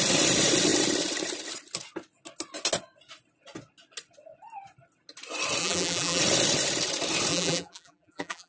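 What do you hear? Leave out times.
Sewing machine stitching a seam through fabric in two runs.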